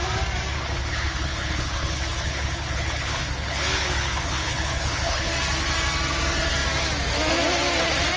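Heavy diesel engine of earthmoving machinery running, its pitch rising and falling as it revs, growing louder about seven seconds in.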